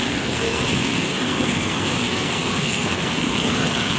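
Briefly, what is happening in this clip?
Water gushing steadily from a pipe and splashing into a muddy pool and over a gravel screen, a continuous even rush.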